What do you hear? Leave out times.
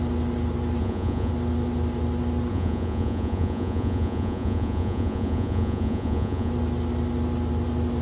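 Old top-loading washing machine running a duvet load: a steady, unchanging motor hum with a whirring noise over it.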